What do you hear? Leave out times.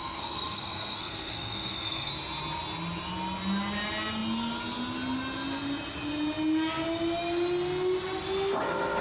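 CNC router spindle motor spinning up.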